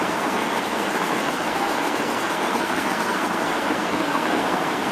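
Steady background hiss with no distinct events. Over it, for the first few seconds, a pencil makes faint quick strokes on paper, shading a sketch.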